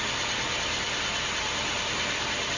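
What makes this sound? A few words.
band saw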